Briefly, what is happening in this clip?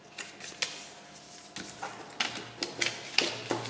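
A square sheet of paper being folded by hand, its corners brought to the centre and the creases pressed flat: irregular rustling and crackling with sharp little creasing clicks, the paper sliding on a tabletop.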